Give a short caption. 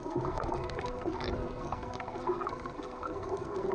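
Muffled water sloshing and gurgling, with scattered small clicks and pops throughout, picked up by an action camera in the water.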